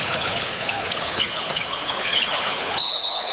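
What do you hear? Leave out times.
Basketball bouncing on a hardwood court over steady arena crowd noise, with voices in the background.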